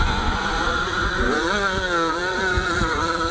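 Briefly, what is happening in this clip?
Small dirt-bike engine heard from on board, its pitch rising and falling over and over as the rider opens and closes the throttle through the track's bends, with wind rushing over the microphone.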